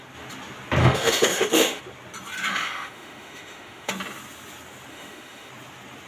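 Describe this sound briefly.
Metal cookware and utensils clattering and clinking.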